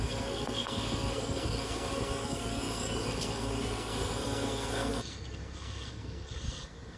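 Small excavator's diesel engine running steadily while it works a pile of wet dredged mud. About four and a half seconds in, the engine sound gives way abruptly to quieter background noise.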